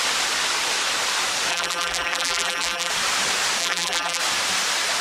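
Small waterfall pouring into a narrow rock cleft: a steady rush of falling and splashing water.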